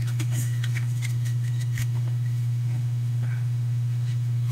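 A steady low hum throughout, with faint scattered crinkles and clicks from a foil Pokémon booster pack being handled and opened.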